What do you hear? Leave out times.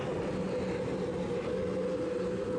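Outboard engine of a small racing boat running flat out on the water, a steady high drone that sags slightly in pitch.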